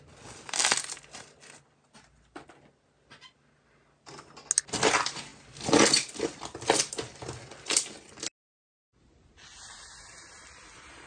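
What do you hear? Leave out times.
Sticky slime being pressed, pulled and stretched by hand, giving clusters of quick clicks and crackles.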